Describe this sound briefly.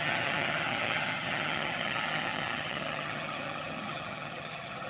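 Belarus tractor's diesel engine running hard and steady under load while it tows a stuck tractor out of a wet field.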